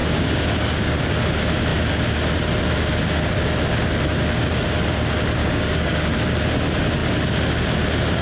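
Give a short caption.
Cessna 172's piston engine and propeller running at a steady power setting in flight, heard from inside the cabin as an even, unchanging drone.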